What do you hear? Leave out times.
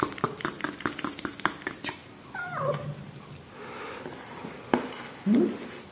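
Newborn kitten crying.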